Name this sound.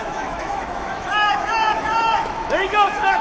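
whistle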